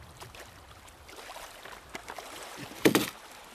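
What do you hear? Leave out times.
Fishing gear being handled on a plastic kayak: clear plastic lure boxes lifted out of a tackle bag and a hand rummaging in the kayak's deck hatch. The result is an irregular string of sharp clicks, knocks and rattles.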